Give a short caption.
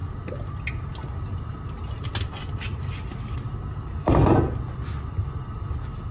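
Pots and pans being handled on a gas cooktop's metal grates.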